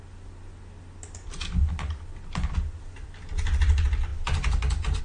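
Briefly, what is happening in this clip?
Computer keyboard typing.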